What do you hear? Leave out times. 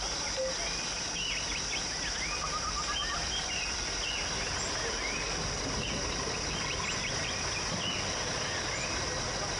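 Outdoor ambience of a steady high insect drone with many short bird chirps and calls scattered through it.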